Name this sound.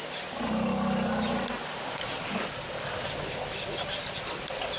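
animal call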